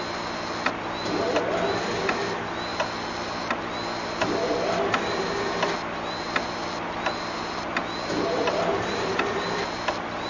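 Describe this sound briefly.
A rhythmic mechanical sound-design loop.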